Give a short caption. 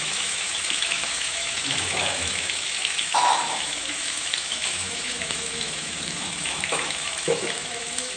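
Chopped onions sizzling in hot mustard oil in a kadai, a steady frying hiss, with a few clicks and scrapes of a metal spatula against the pan as they are stirred.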